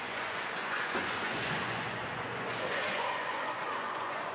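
Live ice hockey rink sound: skates scraping and carving on the ice, with sharp clicks of sticks and puck, over spectators' chatter.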